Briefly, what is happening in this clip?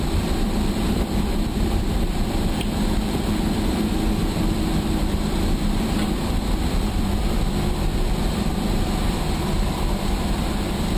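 Rambler race car's engine running hard at racing speed, heard from inside the cabin. Its pitch shifts up and down now and then with throttle and gear changes, over steady wind and road noise.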